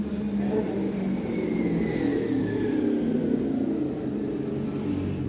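Machinery running loudly and steadily, with a faint high tone gliding downward about two seconds in.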